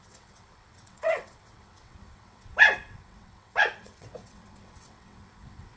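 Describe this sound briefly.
Dog play-barking.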